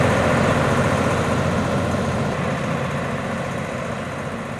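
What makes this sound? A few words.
diesel locomotive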